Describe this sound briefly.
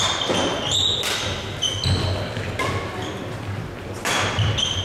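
Badminton doubles rally.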